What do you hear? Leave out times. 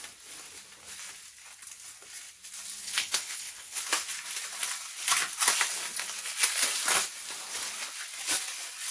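Plastic bubble wrap crinkling and rustling in irregular loud crackles as it is pulled off and crumpled by hand.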